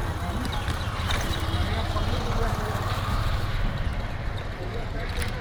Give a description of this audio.
took a pedal rickshaw just for this recording on a busy street in varanasi - march 2008